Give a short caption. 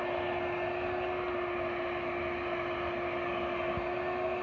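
Shop vac motor running steadily with a constant whine, powering an upholstery extractor as its clear tool is drawn over the wet couch fabric.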